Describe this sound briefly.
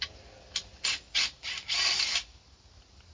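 Ratchet wrench clicking in short runs as the 10 mm muffler fasteners are worked loose on a Husqvarna 394XP chainsaw, with scattered metal clicks and taps from handling the parts, over a steady low hum.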